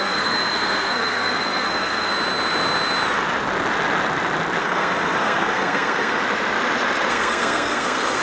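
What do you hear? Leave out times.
Steady rush of air over the wing-mounted camera of a Phoenix 1600 electric RC glider in flight.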